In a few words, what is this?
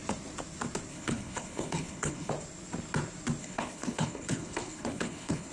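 dough patting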